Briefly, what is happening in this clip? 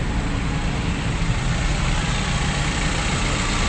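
Daihatsu Gran Max four-cylinder petrol engine idling steadily, heard with the engine bay open.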